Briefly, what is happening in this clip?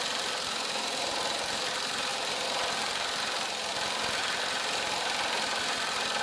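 Pneumatic impact wrench hammering on the forcing screw of a two-jaw bearing puller, drawing a long-seated, corroded bearing off a fan shaft. It gives a few short blips.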